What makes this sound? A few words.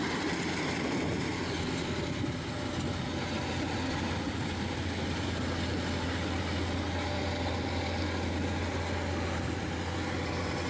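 combine harvester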